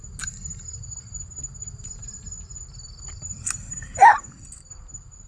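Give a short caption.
Crickets trilling steadily at a high pitch over a low rumble on the microphone.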